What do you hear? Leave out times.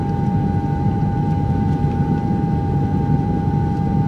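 Jet airliner cabin noise in flight: a steady rumble of engines and airflow with a steady mid-pitched tone on top.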